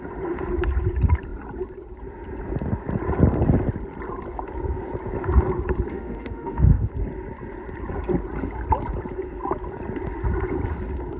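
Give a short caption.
Muffled underwater sound picked up by a submerged camera: water rushing and knocking against it in irregular low thumps, over a steady low hum.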